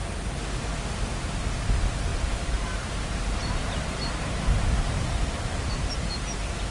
Keratokampos, Viannos, Greece - Bird Singing
This year various species of birds have migrated to Crete. Keratokampos is just a little bit greener than other parts of the south, and is an attractive destination of these birds.
September 2017